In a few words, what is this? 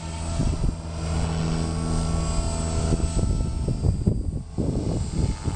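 RC helicopter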